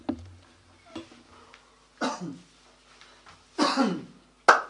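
A person coughing: two short coughs about a second and a half apart, then a single sharp click.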